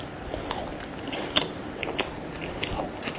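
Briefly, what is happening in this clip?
A person chewing a mouthful of croissant, with soft mouth sounds and a few sharp crunches from the somewhat hard outer pastry.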